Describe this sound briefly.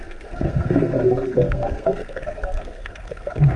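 Muffled underwater sea-water sound from a submerged camera: low gurgling and bubbling with wavering low tones.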